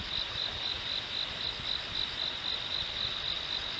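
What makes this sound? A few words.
insect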